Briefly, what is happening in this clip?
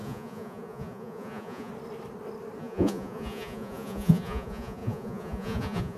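Honeybees buzzing around an open hive, a faint steady hum. A few sharp knocks and clicks come through it.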